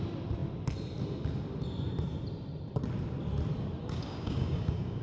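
Volleyball rally: the ball struck by players' hands and forearms with sharp slaps, about a second in, near the middle and near the end, and sneakers briefly squeaking on the gym floor in between.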